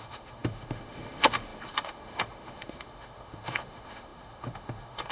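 Irregular small clicks and taps of a thin screwdriver probing in the release hole at the back of a Chevy Silverado steering wheel, pushing against the airbag's spring-loaded metal clip. The sharpest click comes about one and a half seconds in.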